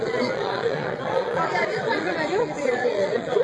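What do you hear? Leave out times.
Several people talking and chattering over one another.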